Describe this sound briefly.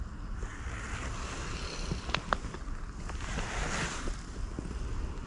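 Wind buffeting the microphone over sea water washing against the harbour quay.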